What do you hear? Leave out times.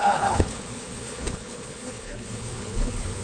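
Honey bees buzzing in numbers around a hive, a steady hum of many bees in the air; the colony is stirred up and stinging.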